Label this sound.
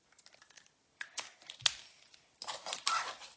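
marker pens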